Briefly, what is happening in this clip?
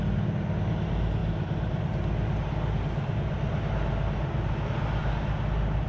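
Semi truck's diesel engine running steadily at low speed, heard from inside the cab.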